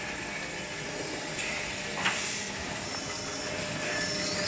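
Toilet paper production line machinery running steadily, a constant mechanical noise with one sharp click about two seconds in. A high whine starts to rise near the end.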